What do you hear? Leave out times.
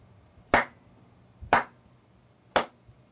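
One person clapping slowly.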